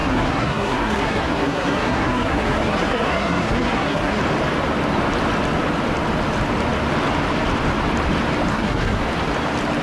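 Steady low engine hum from a cruise ship and its harbour tug on the river, over a wash of water, with wind buffeting the microphone.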